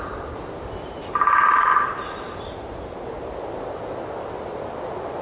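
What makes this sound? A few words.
frog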